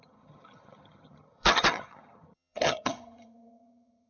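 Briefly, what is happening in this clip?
Shotgun blasts at incoming ducks.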